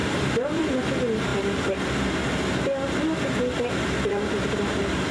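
De Havilland Canada Dash 8 Q400's Pratt & Whitney PW150A turboprop and six-bladed propeller running at taxi power, heard inside the cabin as a steady drone with a tone that wavers up and down.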